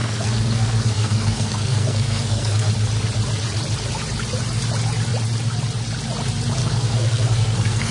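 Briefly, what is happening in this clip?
Small rock waterfall in a garden pond, water spilling and splashing steadily into the pool as a continuous trickle.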